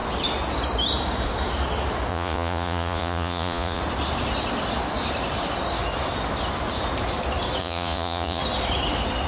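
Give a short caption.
Several songbirds singing at once, overlapping chirps and trills throughout, over a steady background hiss and low rumble.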